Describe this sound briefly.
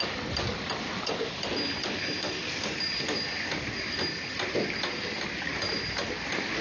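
Bullock-driven Persian wheel turning.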